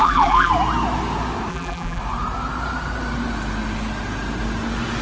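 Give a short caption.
An emergency vehicle's siren wailing in slow rising and falling sweeps.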